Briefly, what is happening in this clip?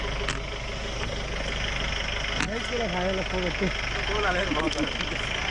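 A few sharp clicks of a carrom striker hitting the pieces on a wooden carrom board, over a steady low engine hum and people talking.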